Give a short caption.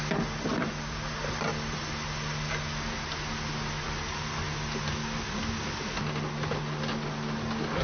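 A steady mechanical hum with scattered clicks and knocks.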